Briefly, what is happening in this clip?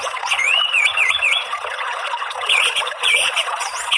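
Steady running water with songbird calls over it.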